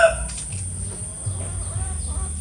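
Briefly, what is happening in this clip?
Animal calls.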